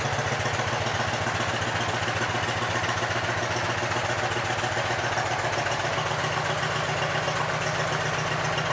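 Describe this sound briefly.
1998 Harley-Davidson Electra Glide Classic's 1340 cc Evolution V-twin starting and settling into a steady idle.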